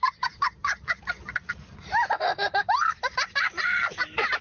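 Young child laughing hard: rapid short high-pitched bursts, then longer rising-and-falling laughs from about two seconds in.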